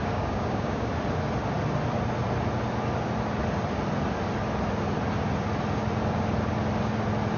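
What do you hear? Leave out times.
Steady machinery hum in a dairy barn: one or more motors running without pause, with a low, even drone that holds its pitch.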